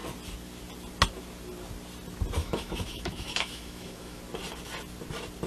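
Pencil scratching on paper in short, faint strokes as words are written, with scattered taps and knocks; the loudest is a sharp tap a little over half a second in.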